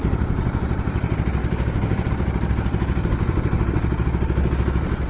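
Boat engine running steadily with a fast, even beat.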